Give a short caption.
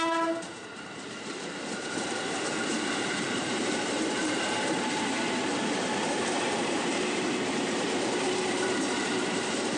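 A KRL commuter electric multiple unit of the ex-JR 205 series finishes a short horn blast just as it reaches the crossing.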